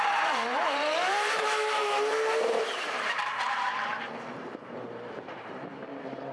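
A 1000 PS RB26 twin-turbo straight-six in a Nissan Silvia S15 drift car, revving hard with the pitch swinging up and down as the throttle is worked, over screeching rear tyres in a smoky drift. The sound drops off about four seconds in as the car moves away.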